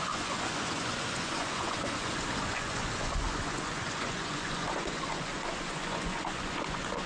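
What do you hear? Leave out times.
Steady rain falling.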